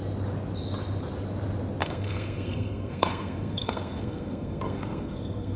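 Badminton rackets striking a shuttlecock in a rally: sharp cracks about two seconds in, a little after three seconds, and again near the end, over a steady low hum.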